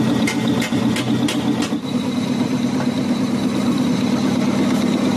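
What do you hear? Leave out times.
Metal lathe running, its cutting tool turning down a rebuilt steel excavator bucket pin: a steady machine hum with a faint high whine.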